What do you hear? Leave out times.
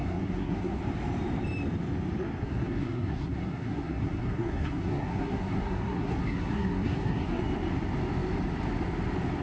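Heavy diesel construction machinery running steadily, a dense low engine drone with thin high metallic squeals and sharp clicks now and then.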